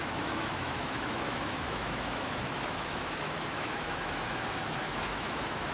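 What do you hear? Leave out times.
Heavy rain pouring down steadily, a dense even hiss of rain hitting the road and surroundings.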